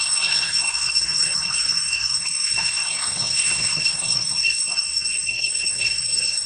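Steady, high-pitched insect chorus with several constant shrill tones that hold unchanged throughout, typical of the tropical forest background.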